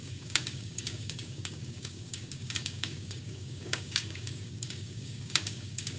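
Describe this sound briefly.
Wood fire crackling, with irregular sharp pops and snaps, a few of them louder, over a steady low rumble.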